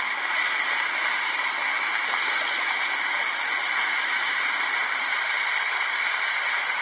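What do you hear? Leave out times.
Beef steaks sizzling in a frying pan over an Iwatani Junior Compact single gas burner: a steady hiss with scattered spattering crackles.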